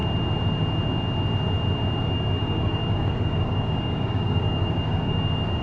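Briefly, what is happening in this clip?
School bus diesel engine running steadily at idle while its air compressor recharges the air brake system, with the low air pressure warning buzzer sounding one steady high-pitched tone throughout, the sign that brake air pressure is still low.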